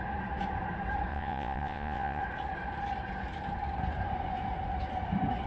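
Train running on the elevated viaduct: a steady whine over a low rumble, the rumble growing louder near the end as the train comes into view.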